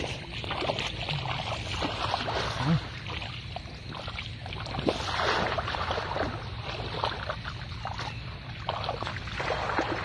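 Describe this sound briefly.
Shallow pond water swishing and splashing as a hand scoop net is swept through it and lifted out by someone wading, in irregular splashes over a steady low rumble.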